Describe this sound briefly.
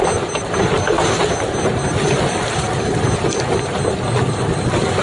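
Steady wind rushing over the microphone, with choppy open water lapping and splashing.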